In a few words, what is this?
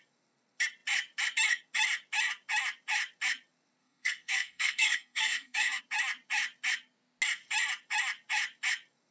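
falcon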